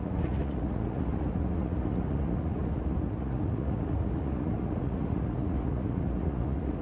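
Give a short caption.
Steady rumble of a car driving along a sealed road, tyre and engine noise heard from inside the vehicle.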